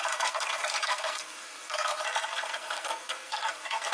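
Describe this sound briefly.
A screwdriver backing screws out of a welder's sheet-metal case.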